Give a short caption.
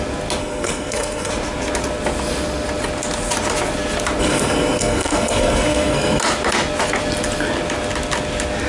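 Small plastic clicks and taps as a replacement power switch is handled and pressed into the plastic switch housing of a Dyson DC07 vacuum cleaner's handle.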